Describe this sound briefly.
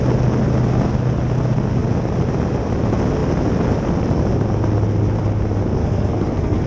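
Kawasaki Z650 motorcycle engine running at a steady cruise, with wind rushing past the microphone.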